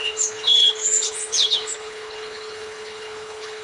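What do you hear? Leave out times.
A steady pure tone near 450 Hz, a brainwave-entrainment tone, sounds throughout over a nature recording of wild birds chirping and singing with a light background hiss.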